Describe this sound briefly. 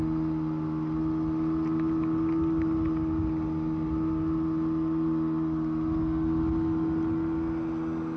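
Boat motor running at a steady speed, a constant-pitched hum with an uneven low rumble underneath.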